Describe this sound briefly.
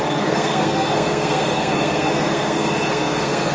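Wright StreetLite single-deck bus's engine and drivetrain heard from inside the passenger saloon while the bus is under way: a steady drone with several steady whining tones over it.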